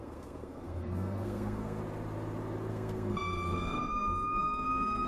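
Fire truck engine running under way, its drone getting louder about half a second in as it pulls ahead. A siren comes on abruptly about three seconds in, a high steady wail that climbs slowly in pitch.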